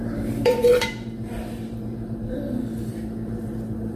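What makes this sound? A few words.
spoon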